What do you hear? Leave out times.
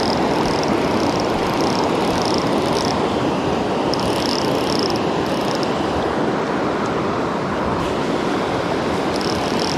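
Creek water rushing steadily. A rapid, high-pitched pulsing repeats over it in three stretches.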